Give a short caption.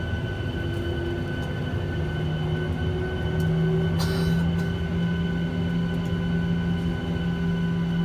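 Cabin noise of a Boeing 737-800 taxiing: a steady low rumble from its CFM56 engines near idle and the wheels on the taxiway, with steady humming tones.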